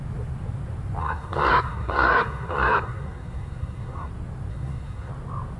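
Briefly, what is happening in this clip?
Common ravens calling.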